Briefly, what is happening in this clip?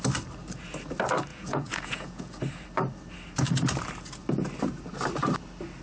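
Hammer blows chipping old foam and debris out from under a fiberglass boat's dash.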